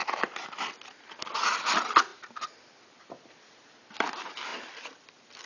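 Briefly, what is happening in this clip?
Cardboard packaging being handled as a camera lens is taken out of its box: irregular knocks and scrapes of the box flaps.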